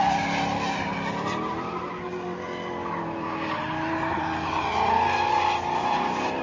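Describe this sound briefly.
Drift cars sliding through corners on the throttle: engines revving hard, their pitch rising and falling with throttle and gear changes, over tyres screeching on the asphalt.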